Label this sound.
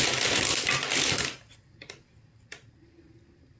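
plastic packaging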